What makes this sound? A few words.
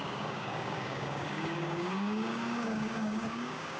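blender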